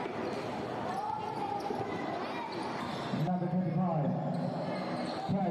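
Basketball bouncing on a gym floor amid the echoing noise of a game in a large hall. A voice holding long, drawn-out notes comes in over it a little past halfway.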